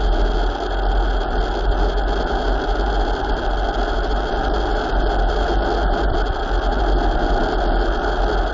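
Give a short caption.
Steady wind rush and low rumble buffeting the microphone of a camera on a mountain bike speeding downhill.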